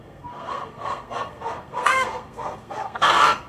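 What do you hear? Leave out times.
Chickens clucking.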